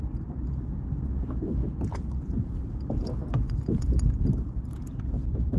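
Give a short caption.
Small, scattered clicks and knocks of a fishing rod and spinning reel being handled, over a steady low rumble.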